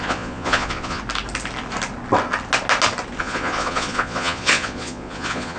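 Wrapping paper crinkling and crackling as a small, heavily wrapped gift is picked open by hand. The crackles are irregular, with a few louder ones in the middle and near the end.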